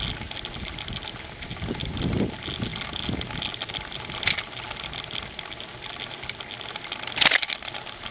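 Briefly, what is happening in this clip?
Riding noise from a bicycle rolling along a tarmac path, heard through a camera carried on the bike: a steady rush with gusts of low wind rumble on the microphone.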